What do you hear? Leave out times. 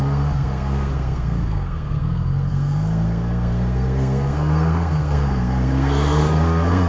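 Benelli 302S motorcycle's parallel-twin engine under way, its pitch climbing as it accelerates and dropping sharply at each of several upshifts.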